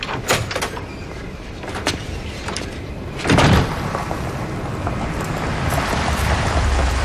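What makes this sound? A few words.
car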